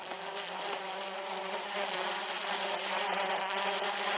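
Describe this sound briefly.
Bees buzzing.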